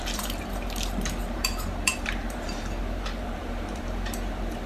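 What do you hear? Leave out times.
Spoon clinking and scraping against a glass bowl while the last bits of noodles are scooped up: a scattering of sharp taps.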